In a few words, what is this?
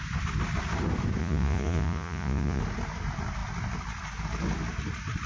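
wind propeller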